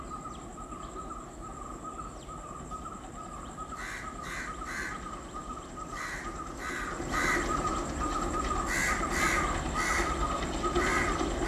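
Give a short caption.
Crows cawing repeatedly over the low rumble of a distant WDM-3A diesel locomotive hauling a passenger train.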